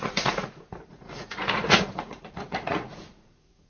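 Paper instruction sheet rustling in irregular bursts as it is unfolded and handled, stopping about three seconds in.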